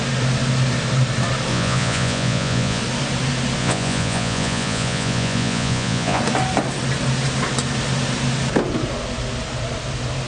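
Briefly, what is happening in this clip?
Restaurant kitchen noise: a steady low machine hum with occasional sharp clinks of dishes and utensils.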